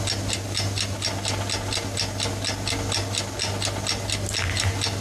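Clock ticking quickly and evenly, about four ticks a second, with a faint steady low hum underneath.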